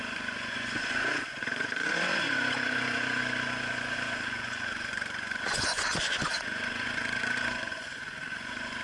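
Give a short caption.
Trail motorcycle engine being ridden over a rough dirt track, its revs rising and falling again and again as the throttle is worked.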